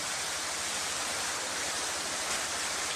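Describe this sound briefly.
Steady rushing and splashing of a pool's wall waterfall feature, a sheet of water falling from a ledge into the pool.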